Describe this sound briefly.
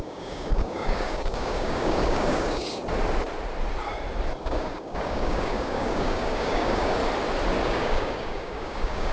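Surf breaking on a sandy beach.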